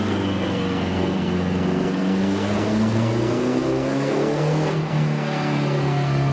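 BMW K100's four-cylinder engine running on a chassis dyno with the rear wheel turning the roller: the revs drop, climb again over a couple of seconds, dip briefly about four and a half seconds in, then hold steady.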